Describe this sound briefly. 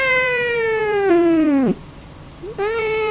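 Domestic cat meowing softly, about seven drawn-out meows one after another with short pauses between them.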